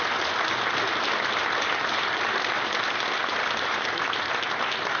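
Audience applauding: many hands clapping steadily at full strength.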